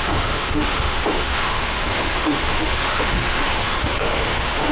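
Fenugreek leaves and chopped onions sizzling in a metal kadai as a spatula stirs them, with light, irregular scrapes of the spatula against the pan.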